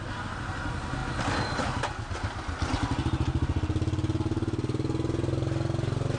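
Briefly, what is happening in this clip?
A motor vehicle's engine running close by, its pitch gliding up and down as it builds and passes.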